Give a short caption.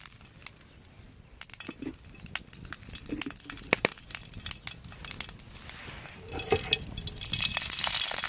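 Oil heating in a frying pan over a wood fire, sizzling and crackling.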